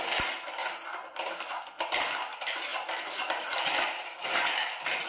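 Small stones clattering and scraping in a steel bowl as they are scooped by hand and spoon, a continuous rattle of many small knocks starting sharply just after a brief quiet.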